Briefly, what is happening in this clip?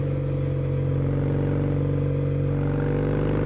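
Kawasaki W650's air-cooled parallel-twin engine running through a POSH W1 full aftermarket exhaust while riding.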